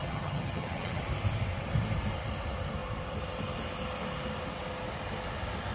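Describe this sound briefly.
Steam train running past: a continuous rumble of wheels with hissing steam.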